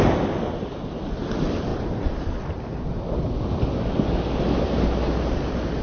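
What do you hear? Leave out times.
Sea waves breaking and washing over a stony cobble beach.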